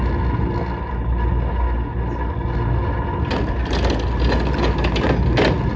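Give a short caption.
Chairlift running with a steady mechanical hum.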